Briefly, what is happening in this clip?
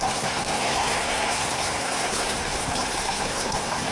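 Rain falling on a wet paved driveway.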